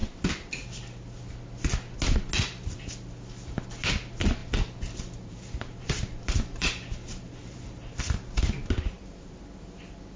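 A tarot deck being shuffled and handled by hand: irregular card slaps and riffling clicks, some in quick clusters.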